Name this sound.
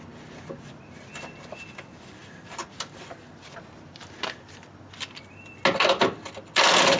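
impact wrench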